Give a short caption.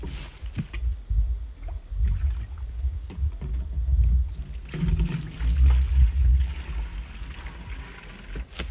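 Spring water being scooped with a plastic dipper and poured into a plastic jerry can, splashing and trickling in several spells, with knocks of plastic against stone and plastic, over a steady low rumble.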